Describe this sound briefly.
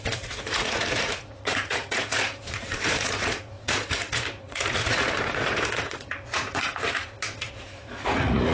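Paper flour bag crinkling and rustling in the hands as flour is shaken out of it into a glass bowl.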